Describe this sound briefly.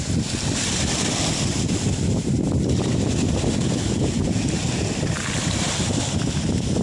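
Small sea waves breaking and washing up a shallow shore.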